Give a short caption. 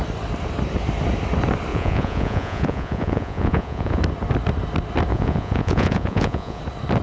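Heavy wind buffeting on the microphone of a phone carried on a moving bike, over the steady rush of highway traffic.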